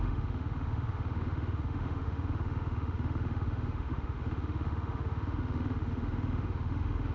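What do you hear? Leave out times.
Trail motorcycle engine running at a steady pace as the bike rides along, with no sharp revving or stops.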